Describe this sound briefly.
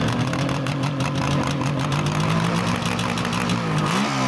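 1975 Suzuki GT750's liquid-cooled three-cylinder two-stroke engine idling, heard close behind its mufflers, with about four quick blips of the throttle that rise and fall back to idle.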